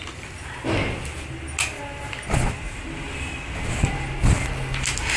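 Cloth rustling as a folded white cotton suit is unfolded and spread out by hand, with a few light taps and knocks scattered through it.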